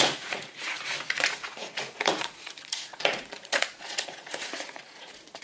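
Folded paper airplane rustling and crinkling in short irregular crackles as it is handled and slid into the clip of a small plastic propeller module.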